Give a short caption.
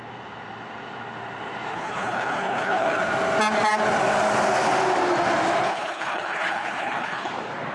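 Road traffic with trucks passing close by, engines and tyres running.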